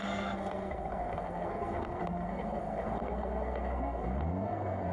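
Off-road 4x4 truck engine running steadily under load, revving up quickly about four seconds in, with a few sharp knocks around the middle.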